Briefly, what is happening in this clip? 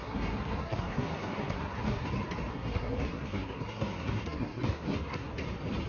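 V/Line VLocity diesel railcar set running along the track: a steady rumble of diesel engines and wheels on rail, with no horn sounding.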